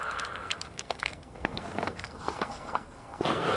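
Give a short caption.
Rustling and crinkling of clothing and a bag being handled close to the microphone, with scattered small clicks.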